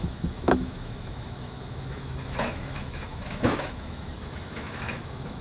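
Metal clanks in a garage: two sharp knocks about a second apart in the middle, with a few lighter clicks around them, as equipment is handled.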